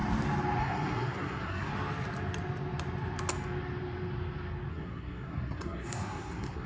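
A few light metallic clicks and taps as a small bolt and socket are handled and fitted by hand into a motorcycle frame-slider bracket, over a steady low background hum.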